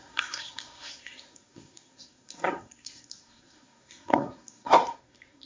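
Wet squelching of hands massaging fruit pulp over bare, oiled skin: small sticky crackles, with three louder squishes about two and a half, four, and four and a half seconds in.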